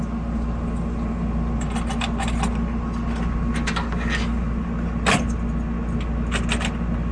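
Light clicks and taps of a Noctua NH-L9x65 low-profile CPU cooler and its mounting brackets being test-fitted by hand inside a computer case, with two sharper clicks about five seconds in and near the end. A steady low hum runs underneath.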